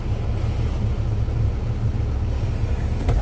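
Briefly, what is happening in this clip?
Jeep Wrangler idling, a steady low rumble heard from inside the cabin.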